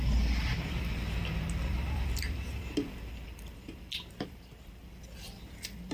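Close-up chewing and wet mouth sounds of a mouthful of rice and fried bitter gourd, eaten by hand. A handful of sharp clicks come through the middle, the loudest two a little after two and a half and three and a half seconds in, as fingers scrape food together on the plate.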